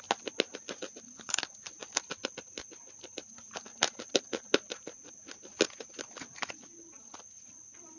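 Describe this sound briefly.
Half-roasted grey clay being crushed and crumbled in the fingers: a long, irregular run of sharp crunches and dry crackles.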